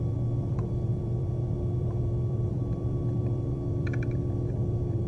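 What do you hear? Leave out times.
Steady low machine hum with no change in level.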